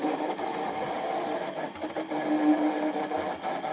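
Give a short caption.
Small electric concrete mixer running, its drum turning a wet mortar of river sand and cement.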